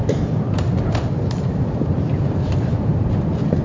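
Steady low rumble of open-air background noise on the microphone, with a few light knocks and clicks in the first second and a half.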